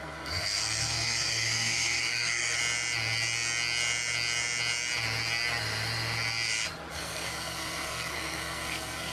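Small electric motor running with the propeller shaft freshly soldered onto its own shaft, test-spun to see whether the joined shaft turns true. A steady high buzzing whine starts about half a second in, dips slightly near the end, and cuts off suddenly after about six seconds.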